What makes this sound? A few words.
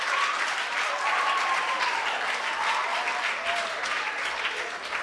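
audience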